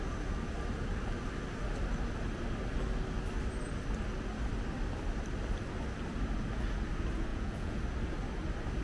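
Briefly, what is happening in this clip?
Steady low city rumble of traffic and urban hum.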